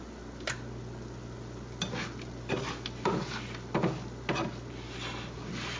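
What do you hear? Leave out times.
Wooden spatula stirring and scraping Cheerios around a frying pan, with irregular light clicks and scrapes against the pan.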